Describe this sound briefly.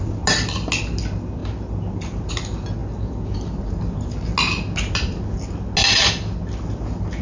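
Spoons and forks clinking and scraping against plates during a meal.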